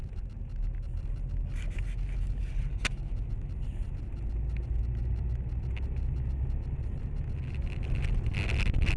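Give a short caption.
Car cabin noise while driving on a snowy highway: a steady low rumble of engine and tyres.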